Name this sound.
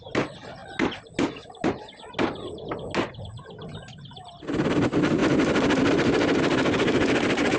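hammer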